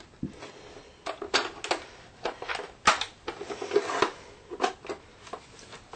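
A string of irregular sharp plastic clicks and knocks from a modded Nerf Longshot blaster being handled and readied to fire.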